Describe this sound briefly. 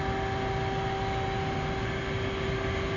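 Okuma LU-45M CNC lathe running with its spindle turning at 700 RPM.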